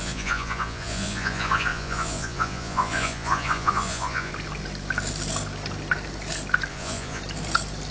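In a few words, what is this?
tap water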